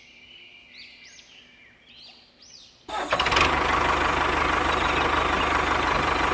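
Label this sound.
electric motor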